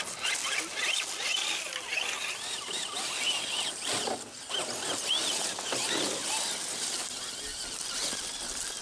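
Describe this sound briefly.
Small electric motors and geartrains of 1/10-scale RC crawler trucks whining in short bursts whose pitch rises and falls with the throttle. Dry grass and twigs crackle under the tyres as the trucks crawl through brush.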